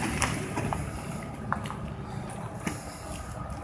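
Low, steady rumble of an approaching CSX freight train's diesel locomotives, still some distance off, with a few light clicks scattered through it.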